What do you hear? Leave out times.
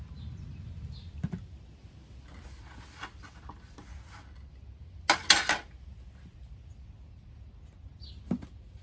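Handling of glass and plastic containers: scattered light knocks and clinks.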